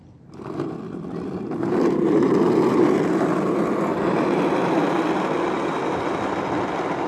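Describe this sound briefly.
Ride-on swing car's small plastic wheels rolling fast down an asphalt slope.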